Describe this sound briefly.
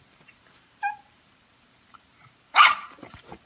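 Pug vocalising.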